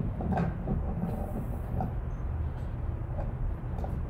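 Plastic magnetic wands being pushed across a wooden tabletop: faint handling and rubbing with two light knocks, about half a second in and about two seconds in, over a low room hum.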